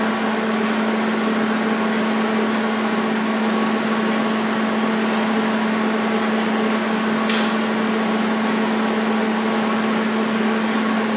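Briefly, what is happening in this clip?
Hobart 130XL wire-feed welder humming steadily.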